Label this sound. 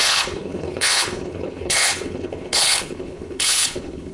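pencil scratching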